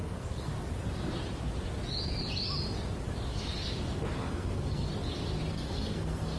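Small birds chirping repeatedly over a steady background hiss of location ambience, the loudest chirps about two and a half seconds in.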